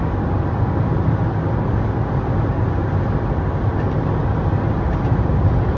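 Steady road and engine noise heard from inside the cabin of a car driving at freeway speed.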